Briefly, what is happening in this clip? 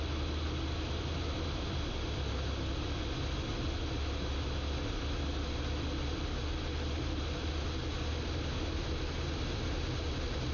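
BMW M8 Competition at autobahn speed: a steady rush of wind and road noise.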